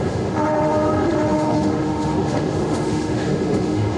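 A bell struck once about half a second in, its ring holding and fading over a couple of seconds, over the murmur of a crowd.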